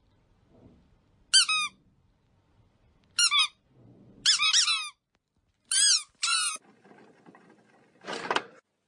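Squeaky plush chick toy squeezed, giving about six short, high squeaks, singly and in quick pairs, every second or two. A brief noisy burst follows near the end.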